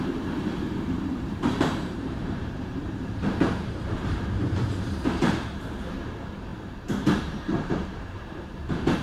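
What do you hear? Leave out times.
Train running along the rails, heard from its open rear door.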